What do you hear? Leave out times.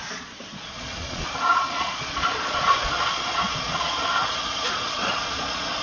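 CNC router spindles running and routing into wooden sheet: a steady hissing noise with a faint whine.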